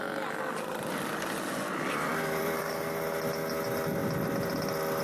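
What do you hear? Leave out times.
Small motorized-bicycle kit engines running under way, their pitch rising and falling with the throttle, with wind rushing over the microphone.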